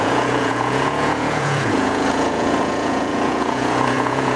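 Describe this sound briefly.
Quad (ATV) engine running hard on a rough trail, its pitch rising and falling with the throttle.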